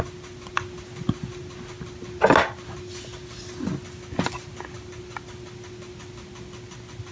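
White hard plastic Apple Watch case being handled and its lid snapped open: a few light plastic clicks and taps, then one sharp snap about two and a half seconds in, the loudest sound, and another smaller click a couple of seconds later.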